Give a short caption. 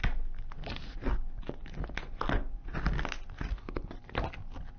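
Thick slime squeezed, folded and poked by hand, giving sharp, irregular pops and clicks.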